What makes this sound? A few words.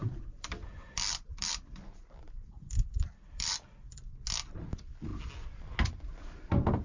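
fishing reel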